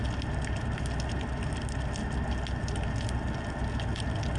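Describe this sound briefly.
Underwater sound picked up by a GoPro in its housing on the seabed: a constant dense crackle of tiny clicks over a low rumble.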